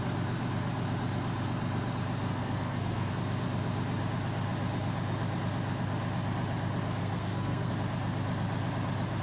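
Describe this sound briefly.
Heavy diesel truck engine running steadily close by, an even low drone.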